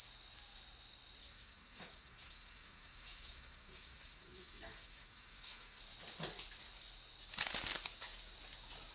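Insects shrilling in one steady, unbroken high-pitched tone, with a brief rustle about seven and a half seconds in.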